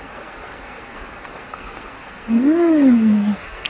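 An animal's single drawn-out call, rising then falling in pitch and lasting about a second, about two and a half seconds in.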